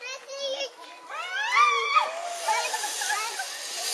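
A high voice cries out, rising in pitch, as the rider sets off. From about two seconds in, a steady hiss follows: the zip-line trolley running along its steel cable.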